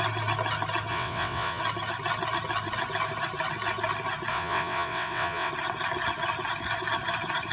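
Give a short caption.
Euler's disk spinning and rolling on its edge on its mirrored base, making a steady, rapid whirring rattle.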